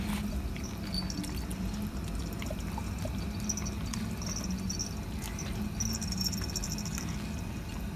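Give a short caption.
Kittens eating flaked mackerel from a plate: wet chewing, licking and smacking, with scattered small clicks.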